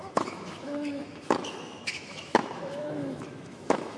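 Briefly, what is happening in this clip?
Tennis rally on a hard court.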